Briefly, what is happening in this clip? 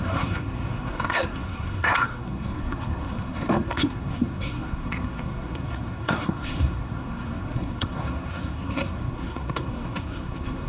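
Camp cookware and tableware being handled.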